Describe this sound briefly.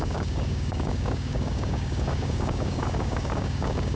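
Harley-Davidson Road King's V-twin engine running steadily while riding.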